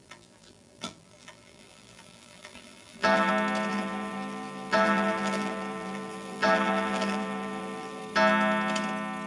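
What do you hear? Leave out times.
Pendulum regulator wall clock ticking.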